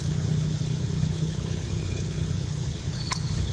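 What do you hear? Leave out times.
A steady low engine drone, like a motor vehicle running nearby.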